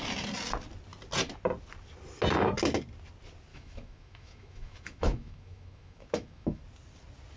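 Fiberglass insulation batts being cut and handled on a plywood floor: rustling at first, then scattered knocks and scrapes. The loudest sound is a rough rustle of about half a second, two seconds in.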